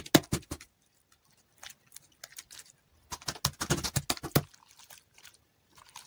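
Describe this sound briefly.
Crunchy slime being squished and kneaded by hand.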